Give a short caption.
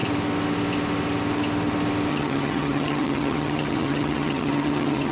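Truck's diesel engine droning steadily from inside the cab, pulling uphill in low gear.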